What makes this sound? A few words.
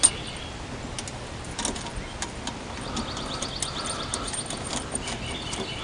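metal hardware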